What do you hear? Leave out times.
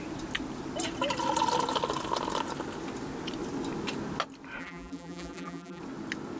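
Liquid poured from a small glass bottle into a stainless steel mug, the pour's pitch rising as the mug fills. Scattered sharp clicks and taps of metal and glass.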